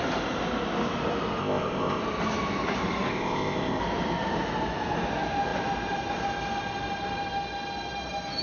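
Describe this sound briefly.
R160 subway train arriving and braking to a stop, with its wheels rumbling and squealing on the rails.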